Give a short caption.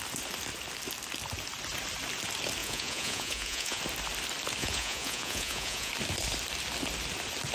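Steady rain hiss with many irregular sharp raindrop ticks.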